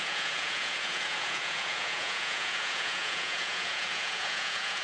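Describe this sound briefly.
Two battery-powered Plarail toy trains, an E5 Hayabusa and an E6 Komachi full set, running together on plastic track: a steady, high whirring hiss from their small motors, gearboxes and wheels on the plastic rails.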